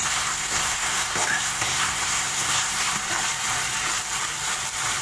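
Onion, capsicum, corn and sauce sizzling in a hot pan while a metal spoon stirs them, with a few light knocks of the spoon against the pan.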